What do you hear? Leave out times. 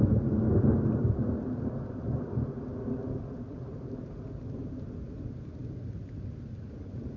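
Steady rain.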